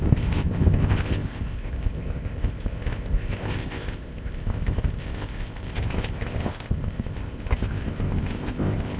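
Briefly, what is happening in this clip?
Mountain bike descending a rough dirt and grass trail: wind buffets the microphone over a steady low rumble, with frequent knocks and rattles as the bike goes over bumps.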